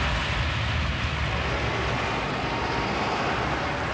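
Steady motor vehicle noise: an engine running, with a low rumble under a broad, even hiss.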